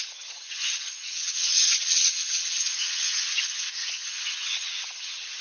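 Red-tailed hawk feeding on a rabbit carcass: a hissing rustle full of small clicks and crackles as it pulls and tears at fur and flesh in dry grass, loudest in the middle.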